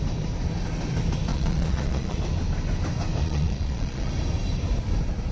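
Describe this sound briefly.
Freight train's hopper cars rolling past close by: a steady rumble of steel wheels on the rails, with a fast, continuous clicking from the wheels throughout.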